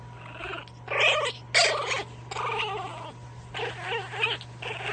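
Chihuahua puppy's high-pitched vocalising, a string of squeaky growls and whines in quick succession, starting about half a second in, as it play-bites a hand.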